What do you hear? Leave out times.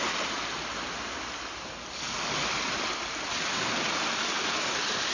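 Small Black Sea waves breaking and washing up a sand-and-pebble beach.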